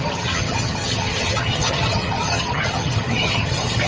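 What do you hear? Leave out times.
Water boiling in a covered steamer pot on the stove while pumpkin steams, a steady bubbling hiss.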